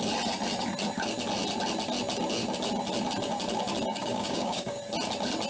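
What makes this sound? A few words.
hand mixer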